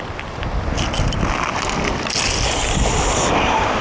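Wind buffeting the microphone, with scattered clicks and crunching of loose seashells from about a second in, loudest near the middle.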